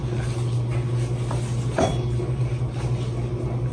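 An eyeshadow palette in its cardboard box being worked at to get it open: faint handling noise with one sharp click about two seconds in. A steady low hum runs underneath.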